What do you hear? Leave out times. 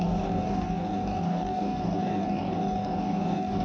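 Steady mechanical hum with a thin, steady higher tone above it, unchanging throughout.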